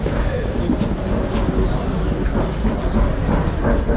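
Street ambience while walking along a brick-paved alley: a steady low rumble with scattered faint footstep clicks and faint distant voices.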